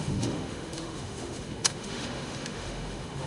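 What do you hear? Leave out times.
A shared meal being eaten: a few sharp clicks and taps of chopsticks and bowls over a steady low background noise.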